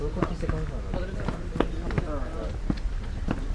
entrance, Royanji garden, Kyoto - soft rain of trees seeds
gardens sonority
stairs, steps, gravel path, people talking, trees, birds